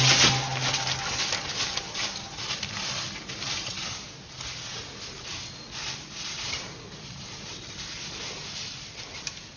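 Running footsteps crunching through dry fallen leaves, irregular and growing steadily fainter as the runner moves away.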